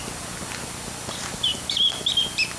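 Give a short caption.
A bird calling in high whistled notes.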